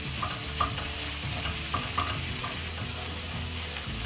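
Chopped red onion and spring onions sizzling in a non-stick frying pan, stirred with a silicone spatula that gives irregular light scrapes and taps against the pan.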